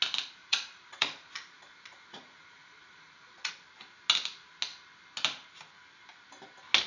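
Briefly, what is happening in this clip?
Sharp clicks and clinks as eggs go into a stainless steel pot.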